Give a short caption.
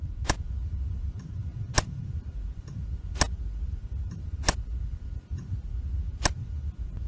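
Computer mouse clicking.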